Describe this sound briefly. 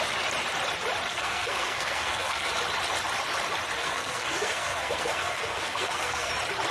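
Running water of a small stream: a steady rush with many small gurgles.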